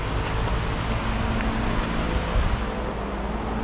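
Steady workshop background noise: a continuous hiss with a low, even hum under it, with no distinct events.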